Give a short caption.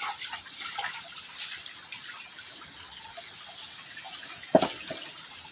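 Shallow rocky stream trickling and dripping, faint and steady, with a few sharp knocks and clicks scattered through.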